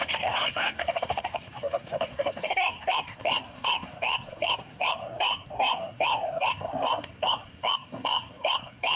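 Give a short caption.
White-breasted waterhen (ruak-ruak) calling.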